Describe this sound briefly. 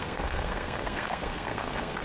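Tagliatelle boiling in water in a Trangia aluminium saucepan: a faint, steady patter of small bubbles popping.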